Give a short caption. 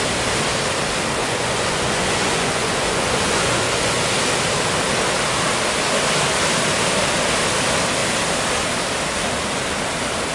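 Sea surf breaking on rocks and rushing up a narrow rocky channel: a continuous roaring hiss that swells and eases gently as the waves come in.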